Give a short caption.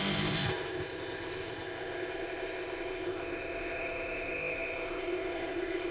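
Power saw cutting a granite stair tread in half, with water running on the blade.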